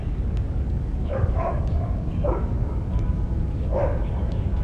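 About four short animal calls, bunched between about one and four seconds in, over a steady low outdoor rumble.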